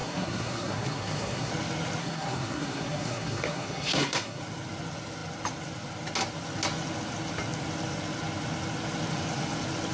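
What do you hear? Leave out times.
Beef stew with bell peppers sizzling as it simmers in a nonstick pan, over a steady low hum, with a few sharp knocks of a wooden spatula against the pan while it is stirred.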